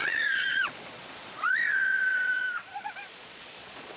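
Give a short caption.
Ocean surf washing in over the shallows.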